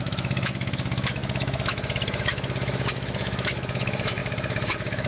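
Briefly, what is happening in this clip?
Small stationary engine running steadily, driving a grain thresher through long flat belts as barley straw is fed into the threshing drum.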